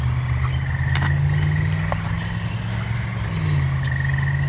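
Frogs trilling in the background in stretches of about a second, over a steady low hum that steps down slightly in pitch partway through.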